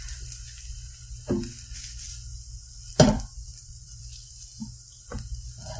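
Omelet sizzling in a nonstick skillet while a silicone spatula pushes and tucks its edges. There are a few short knocks of the spatula against the pan, the sharpest about three seconds in.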